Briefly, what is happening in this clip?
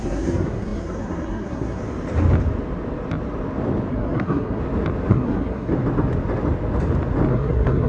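Train heard from on board as it pulls away from a station and picks up speed: running noise growing gradually louder.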